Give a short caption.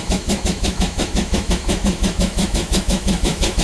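C12 66 steam tank locomotive approaching under power, its rapid, even exhaust chuffs growing steadily louder.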